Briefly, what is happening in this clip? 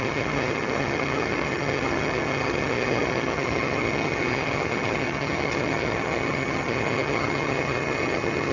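LCD freezer machine running with a steady hum and a constant high whine as it keeps its cooling plate deeply chilled.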